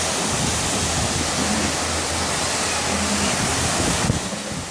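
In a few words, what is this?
wind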